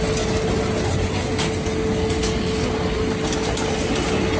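Steady low mechanical hum with a constant tone, with a few faint clicks.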